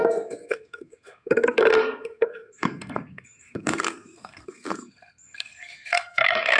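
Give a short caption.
Plastic pop tubes (corrugated stretch tubes) being stretched and bent by hand, their ribs popping open and shut in short, croaky bursts.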